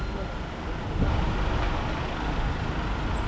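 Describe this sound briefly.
Wind rushing over a bicycle-mounted action camera's microphone while riding through city traffic, with engine and tyre noise from surrounding cars, vans and buses. A few brief high-pitched squeals come and go.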